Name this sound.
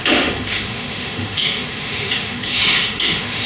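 palette knife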